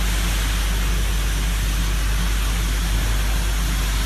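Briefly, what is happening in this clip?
A loud, steady rushing hiss over a deep, even hum.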